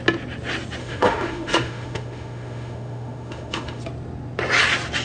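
Slotted spatula sliding under pancakes on an electric griddle and knocking against a platter as they are moved over: a few sharp clicks in the first two seconds, the loudest just over a second in, and a longer scrape near the end.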